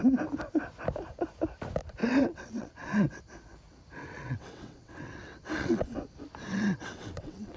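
A man's breathy laughter and breathing, in short puffs with brief sounds of voice between.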